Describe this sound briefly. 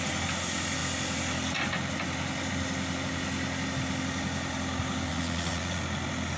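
Manitou TLB 740S backhoe loader's diesel engine running steadily under hydraulic load as the backhoe digs. A few short clatters come from the bucket striking soil and stones.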